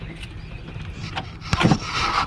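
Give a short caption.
Sharp metallic clicks and clinks of a wrench and throttle-linkage hardware (heim joint, nuts, threaded rod) being fitted and tightened, a few at a time with some brief ringing, over a steady low hum.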